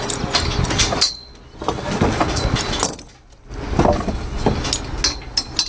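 Irregular sharp knocks and metallic clinks over a rough, rumbling background noise. The background dips out briefly three times.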